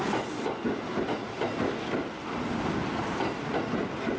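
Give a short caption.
Kintetsu limited express train moving through the station, its wheels clacking over rail joints and points in quick, uneven clicks over a low rumble.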